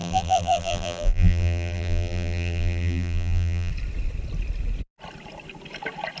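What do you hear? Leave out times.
Heavy wind rumble on an outdoor microphone with a brief voice.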